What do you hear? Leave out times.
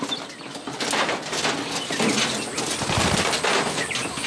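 Young male coturnix quail being handled into a wire cage: scattered clicks and knocks of the cage and carrier, wingbeats, and soft quail calls.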